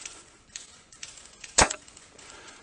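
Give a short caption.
Airsoft guns firing.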